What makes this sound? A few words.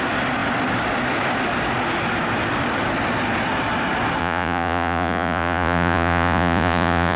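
metro train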